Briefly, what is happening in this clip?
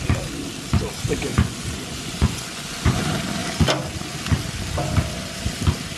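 Chicken pieces sizzling on a hot grill, a steady hiss broken by frequent sharp clicks of metal tongs against the grate as the pieces are turned.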